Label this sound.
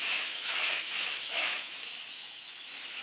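plastic-bag duster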